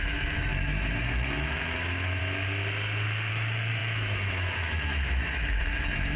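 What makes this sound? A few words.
car engine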